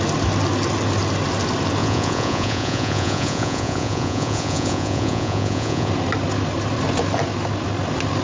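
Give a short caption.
Butter melting and gently sizzling in a stainless steel saucepan.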